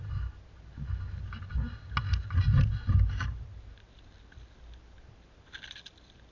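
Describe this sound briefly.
Handling noise from an action camera mounted on a bow as the bow is carried while walking.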